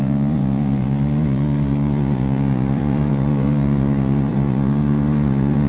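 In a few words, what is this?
vehicle engine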